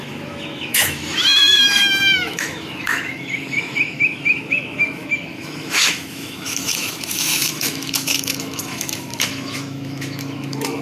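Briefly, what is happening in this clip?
A kitten meowing.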